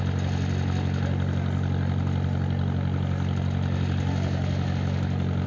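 An engine running steadily, a loud, even low drone that holds the same pitch throughout.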